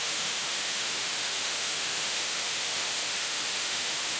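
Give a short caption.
Small waterfall splashing down over rocks: a steady, even rushing hiss.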